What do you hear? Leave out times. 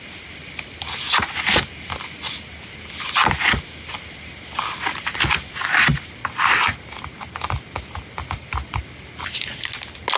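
Sheets of sticker paper being handled and leafed through.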